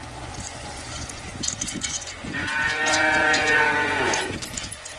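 A cow moos once, a long call of about two seconds in the middle, over a low steady hum and a few light clicks.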